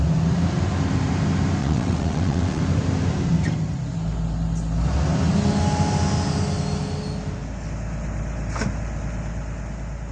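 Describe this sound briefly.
Hitachi Zaxis 210F-5G excavator's diesel engine running, heard from inside the cab.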